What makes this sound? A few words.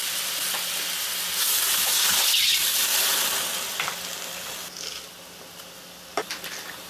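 wok frying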